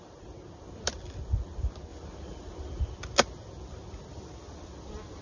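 Honeybees buzzing around an open hive, with two sharp clicks, about half a second in and about three seconds in, the second one louder.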